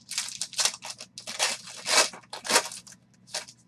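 Foil wrapper of a 2020 Panini Origins football card pack torn open and crinkled in the hands: a run of about seven crackling rustles over some three seconds.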